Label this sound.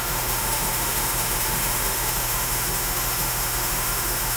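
bandsaw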